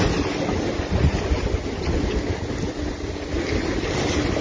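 Wind buffeting the microphone in uneven gusts over a steady wash of water.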